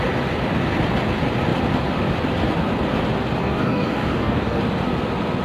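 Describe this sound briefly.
Intercity coach running on the road: steady engine and road noise, even and unbroken.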